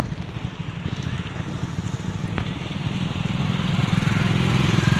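A motorcycle engine running, growing louder over the last couple of seconds, over a steady rushing noise.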